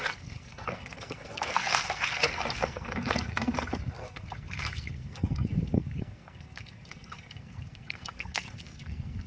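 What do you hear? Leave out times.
Hands sloshing and splashing in shallow muddy water while groping through the mud for fish, in irregular bursts.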